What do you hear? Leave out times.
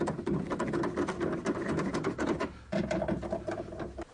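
Plastic interior trim panels of a Toyota FJ Cruiser being pushed and clipped back into place: a string of sharp knocks, thunks and snapping clips.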